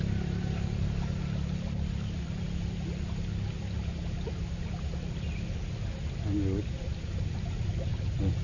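A motor engine running steadily, a low, even hum that holds at one pitch.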